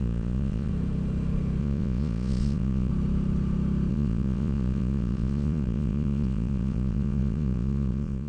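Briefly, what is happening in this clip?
Motorcycle engine running steadily at cruising speed, heard from the rider's seat.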